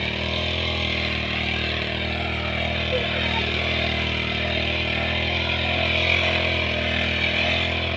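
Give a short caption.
Small engine of a backpack power sprayer running steadily at a constant speed, with the hiss of the spray.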